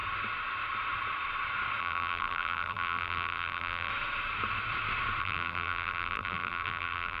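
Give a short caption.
Steady, muffled rush of motorcycle riding noise picked up by a camera on the bike during a slow ride through traffic, with a low rumble underneath.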